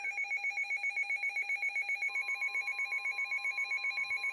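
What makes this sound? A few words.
weather radio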